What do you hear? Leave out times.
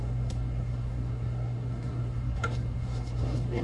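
A steady low mechanical hum runs throughout, with a few faint ticks.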